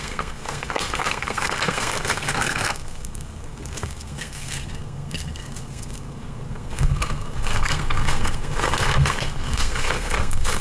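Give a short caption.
Foil-lined plastic snack bag crinkling in several bursts as crispy seaweed sheets are taken out and handled.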